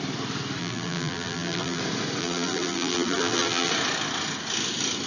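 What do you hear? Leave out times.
A motor engine running steadily.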